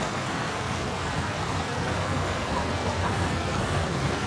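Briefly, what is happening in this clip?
Steady loud rushing noise, like fast-flowing water.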